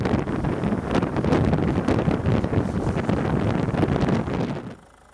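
Heavy wind buffeting on the microphone of a camera moving at downhill-longboarding speed, mixed with the rumble of skateboard wheels rolling over asphalt. The noise cuts off sharply about four and a half seconds in.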